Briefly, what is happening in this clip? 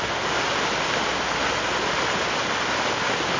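Steady rushing splash of a pond fountain's water jet falling back onto the water.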